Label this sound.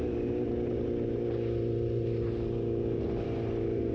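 motorcycle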